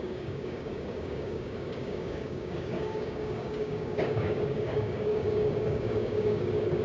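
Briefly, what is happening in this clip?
Seibu Ikebukuro Line electric train heard from inside the carriage while running.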